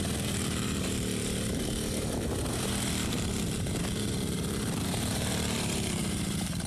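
Quad bike engines running and revving, a child's small youth ATV spinning donuts alongside a Yamaha Raptor 660 sport quad, their pitch rising and falling. The revs ease slightly near the end.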